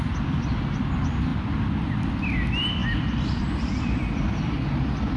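Steady low rumble of outdoor background noise, with a single short bird chirp about two and a half seconds in.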